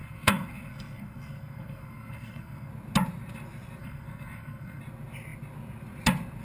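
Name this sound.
sandbag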